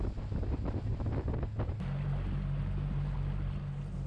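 Small inflatable boat under way on choppy open water: wind gusting hard on the microphone over rushing, splashing water, then after a sudden change about halfway, a steady low outboard-motor hum.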